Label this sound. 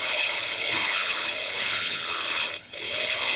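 power tool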